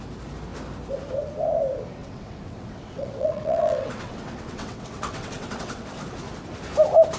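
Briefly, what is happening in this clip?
Spotted dove cooing over and over.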